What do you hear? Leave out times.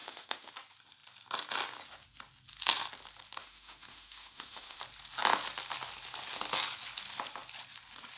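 Plastic bubble wrap crinkling and crackling in the hands as a parcel wrapped in it and brown packing tape is pulled open.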